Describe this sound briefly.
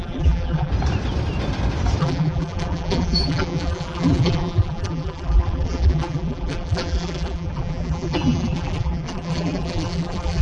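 Freight train of open-top gondola wagons rolling slowly past: a steady low rumble of steel wheels on the rails, with scattered sharp clicks and clanks from the wheels and couplings.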